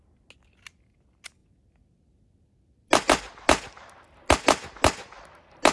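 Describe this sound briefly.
Glock 44 pistol firing .22 LR rounds.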